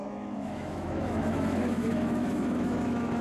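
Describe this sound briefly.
Engines of historic rallycross cars, among them a Mk1 Ford Escort and Volkswagen Beetles, racing on track, their pitch rising and falling with throttle and gear changes.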